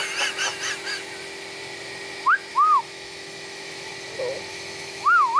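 Common hill myna whistling: a quick run of chirps, then loud, clear whistles about two and a half seconds in, one rising and one arching, a short low warble, and a loud rising-falling-rising whistle near the end.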